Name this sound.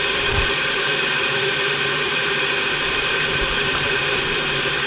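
drone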